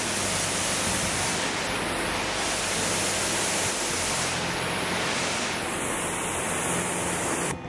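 Briggs & Stratton 2000 PSI electric pressure washer spraying a jet of water onto asphalt: a loud, steady hiss that cuts off suddenly near the end.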